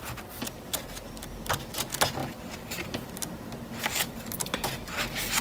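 Pages of a paperback booklet being flipped one after another: a faint series of quick paper flicks and rustles.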